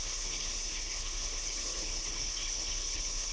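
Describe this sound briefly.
Chopped pork sizzling steadily in an aluminium pot.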